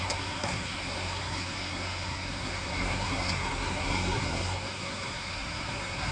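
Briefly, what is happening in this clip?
JCB 3DX backhoe loader's diesel engine running, rising in revs for long stretches and settling back as the backhoe arm is worked.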